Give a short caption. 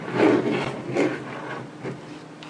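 Handling noise from a shotgun microphone's plastic shock mount being moved over a DSLR camera body.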